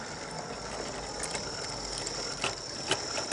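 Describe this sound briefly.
Scratch-built 16 mm scale model locomotive, an electric gearhead motor driving its axles through crossed helical gears, hauling a string of wooden skip wagons on 32 mm gauge garden track. The gear drive and the small wheels on the rails make a busy clicking rattle, loudest as the wagons pass close.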